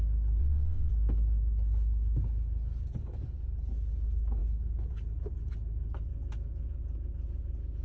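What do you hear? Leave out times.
Irisbus Way 50C18 minibus's four-cylinder turbodiesel idling, a steady low rumble heard from inside the passenger cabin.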